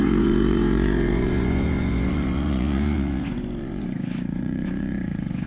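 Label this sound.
motorcycle engine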